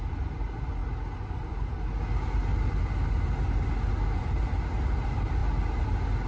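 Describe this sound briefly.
Dashboard HVAC blower fan of a 2008 GMC Acadia blowing air out of the vents.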